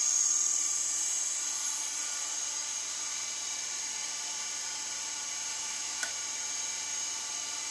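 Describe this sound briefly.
THÖRN T2 tool and cutter grinder running.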